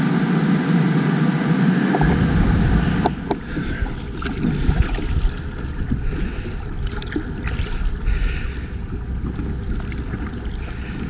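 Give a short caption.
Steady rushing noise of wind and water around a paddled kayak.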